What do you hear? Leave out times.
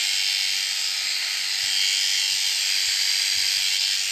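Electric sheep-shearing handpiece running steadily, the cutter buzzing through a ram lamb's fleece.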